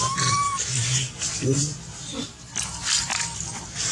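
A macaque chewing food, with sharp crunchy clicks in the second half. A short high squeak comes early on, and brief low voice sounds follow.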